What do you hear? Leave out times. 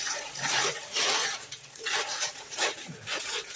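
Plastic bag of dry pasta being handled.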